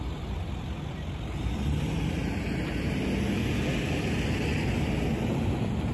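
Road traffic noise that swells about one and a half seconds in as a vehicle goes by, with a hiss of tyres and a low hum. A railroad crossing's warning bell stops right at the start as the gates go up.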